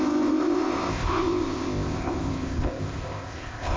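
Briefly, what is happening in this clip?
Exhaust of a 2002 Chrysler Sebring Limited Convertible's 2.7-litre V6, revved with the car standing still.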